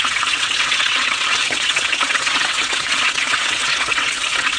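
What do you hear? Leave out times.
Battered chicken wings deep-frying in a wok of hot oil: a dense, steady sizzle and bubbling.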